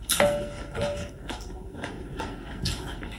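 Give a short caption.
A spatula knocking and scraping against a glass mixing bowl while stirring sauce.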